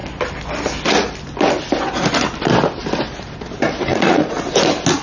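Newly bought household items being rummaged through and handled, with about ten irregular sharp knocks and clatters and some rustling in between.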